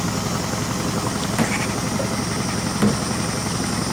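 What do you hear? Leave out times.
Steady machine noise, like a small motor running.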